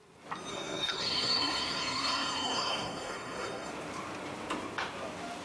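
OTIS 2000 traction elevator answering a hall call: a sharp click, then a bell-like arrival chime of several tones that rings out and fades over about two seconds. Two short knocks follow near the end, in keeping with the doors opening.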